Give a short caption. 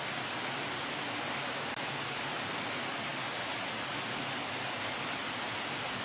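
Rainwater runoff rushing and splashing down flights of stone steps in a steady, loud torrent.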